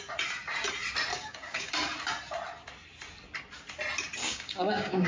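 Eating utensils clinking and scraping against bowls and dishes in a run of short, irregular clicks while people eat. Near the end a brief falling voice-like sound comes in, followed by a sharp clink.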